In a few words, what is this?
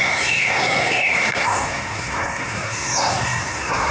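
bird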